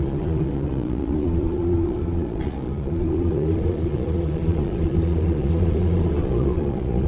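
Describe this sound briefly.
Cabin noise of a 2022 Eldorado National Axess transit bus under way: a steady low rumble with a drivetrain whine that shifts in pitch and a few short rattles.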